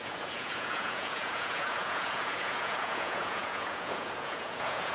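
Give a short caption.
Steady hissing factory noise from a powered steel roller conveyor line carrying track shoe plates.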